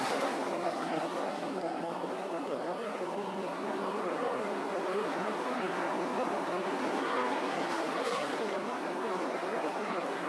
Evening sea waves recorded from the beach